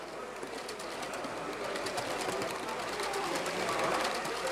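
H0-scale model passenger train running past on the layout: a small motor running with fast, fine ticking from the wheels on the track, growing louder as the train draws near. Voices in the hall are faint behind it.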